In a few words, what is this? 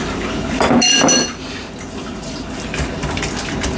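kitchen utensils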